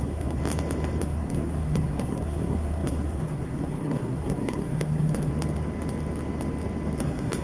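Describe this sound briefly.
Dry bracken tinder and small kindling catching fire from a char-cloth ember: irregular crackling and popping as the flames take hold, over a steady low hum.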